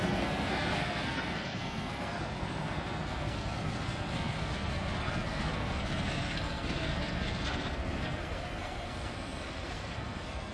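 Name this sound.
diesel locomotive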